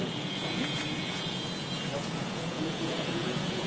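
Street ambience: indistinct voices of a group of people talking over steady traffic noise.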